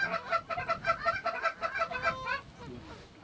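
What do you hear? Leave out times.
Canada goose honking.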